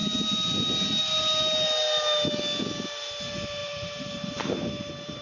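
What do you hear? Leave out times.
Ducted fan of a scratch-built radio-controlled F-18 model jet whining steadily as it flies past.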